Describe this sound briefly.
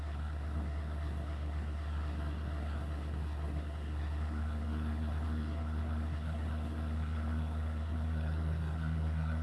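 Van's RV-7A light aircraft's piston engine and propeller droning steadily, heard inside the cockpit.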